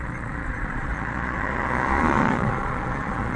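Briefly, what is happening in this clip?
Car running.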